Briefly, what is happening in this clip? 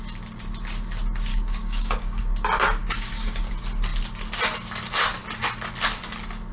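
Foil sports card pack being cut open with scissors and peeled apart, with crinkling and crackling rustles.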